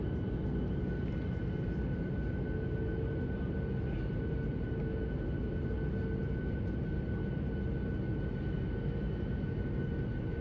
Sound effects > Vehicles
Landing in an airplane + applause + pilote
landing to Marseille inside the aiplane the pilote is speaking recorded with my iphone